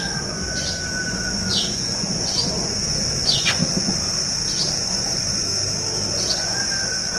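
A steady high-pitched insect drone, with a small bird giving short falling chirps about once a second, eight or so times.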